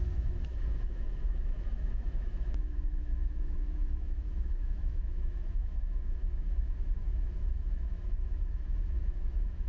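Steady low rumble of a ferry's engines and machinery heard inside a passenger cabin, with a faint steady hum on top.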